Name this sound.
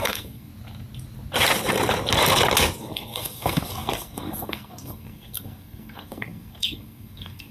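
chocolate bar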